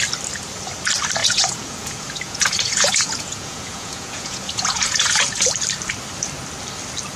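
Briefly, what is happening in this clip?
Water splashing and dripping as a catfish is rinsed by hand in a shallow stream.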